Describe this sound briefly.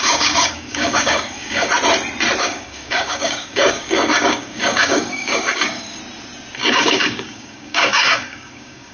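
Hand file rasping on a small piece of a bangle bracelet that is braced against a wooden block.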